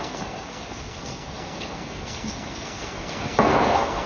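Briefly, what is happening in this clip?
Three gunshots.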